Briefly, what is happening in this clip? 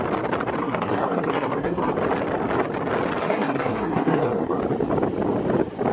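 Rushing wind buffeting the microphone at the open door of a moving passenger train, over the train's running noise.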